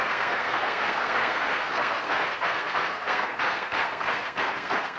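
Audience applauding steadily; the clapping becomes more uneven near the end.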